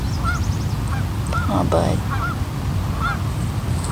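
Geese honking faintly, short calls coming about once a second, with a brief louder sound about two seconds in, over a steady low outdoor rumble.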